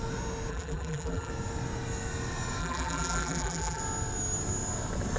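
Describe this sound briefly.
Oxy 2 Stretch RC electric helicopter flying at a low head speed of 3,700 rpm, heard faintly from a distance: a steady rotor hum and motor whine whose pitch shifts slightly as it manoeuvres.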